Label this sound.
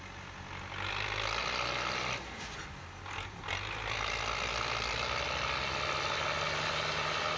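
tractor engine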